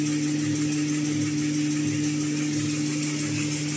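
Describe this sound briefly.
Laminated N/Z-fold hand towel paper folding machine running.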